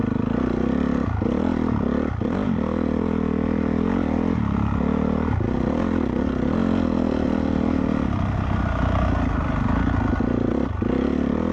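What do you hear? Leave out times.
Honda CRF450R's single-cylinder four-stroke engine running hard as the dirt bike is ridden.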